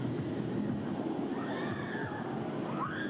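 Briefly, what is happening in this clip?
Roller coaster train running along its steel track on a wooden structure, a steady rolling roar, with riders' screams rising and falling over it a few times.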